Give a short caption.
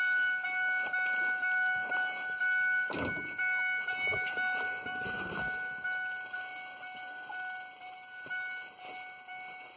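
Scattered knocks and clunks of hands-on work on the machine.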